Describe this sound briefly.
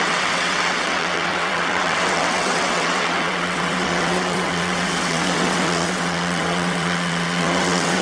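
Loud, steady machine noise with a constant low hum.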